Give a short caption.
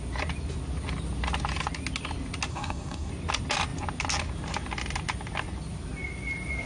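Hard plastic parts of a battery-operated toy cow being handled and fitted together: scattered sharp clicks and knocks.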